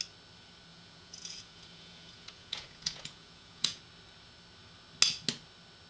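Small metal clicks and taps as the parts of a SAR Arms B6P pistol slide are handled and fitted back together by hand: about seven scattered sharp clicks, the loudest two close together about five seconds in.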